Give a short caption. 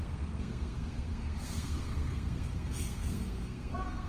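Truck engine running with a steady low rumble, with three short hisses of air from its air brakes, the last one the loudest.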